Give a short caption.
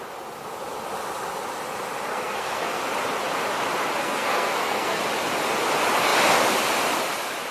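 Ocean surf washing up a sandy beach.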